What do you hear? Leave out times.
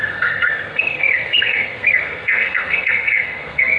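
Yellow-vented bulbul singing: a fast, continuous chatter of short bubbly notes.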